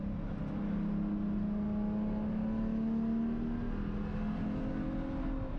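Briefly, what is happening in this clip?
BMW E92 335i race car's N54 twin-turbo inline-six running hard, heard onboard: its note rises under acceleration and drops back with each shift and braking zone, over and over.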